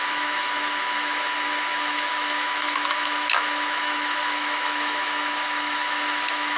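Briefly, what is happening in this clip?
Small clicks and taps of a screwdriver and parts being handled as a stepper driver board is put back together, over a steady faint electrical hum.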